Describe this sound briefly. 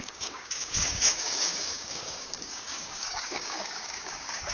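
Dogs playing on a shingle beach: crunching on pebbles and splashing in shallow water, with occasional brief dog noises.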